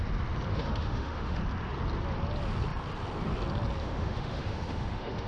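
Steady wind noise on the microphone over the tyres of a Cube Nuroad gravel bike rolling on a dirt path, with faint clicks and rattles from the bike.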